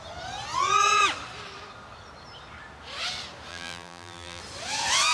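FPV racing drone's brushless motors whining as the throttle is punched: a sharp rising whine about half a second in, a short one near the middle, and another that rises and then falls near the end.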